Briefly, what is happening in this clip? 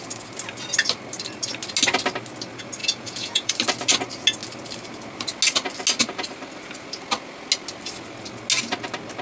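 Stuffed intestine sausages (mumbar) sizzling in a frying pan.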